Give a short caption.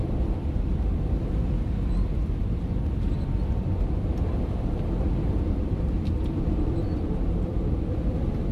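Airbus A319 cabin noise during landing, heard from a window seat over the wing: a steady, loud rush of airflow and engine noise.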